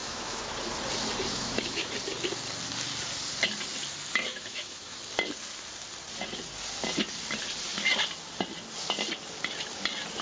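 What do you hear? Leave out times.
Pad Thai frying in a hot steel wok: a steady sizzle, with a metal ladle stirring and scraping and clinking often against the wok.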